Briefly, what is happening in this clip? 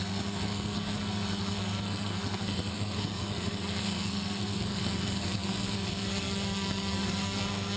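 XP2 quadcopter's electric motors and propellers running in flight, heard close up from the camera on board: a steady hum.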